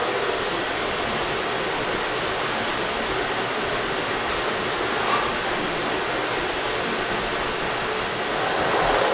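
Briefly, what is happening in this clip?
Steady rushing background noise of a commercial kitchen.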